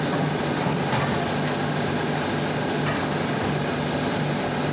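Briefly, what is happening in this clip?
Steady, loud drone of marine diesel engines running in a ship's engine room, with a constant low hum and a higher whine.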